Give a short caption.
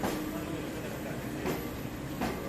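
EMU3000 electric intercity train rolling slowly past along the platform as it pulls out.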